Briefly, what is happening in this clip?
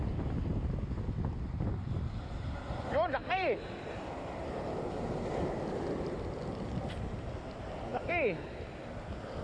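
Sea surf breaking and washing over shoreline rocks, with wind buffeting the microphone.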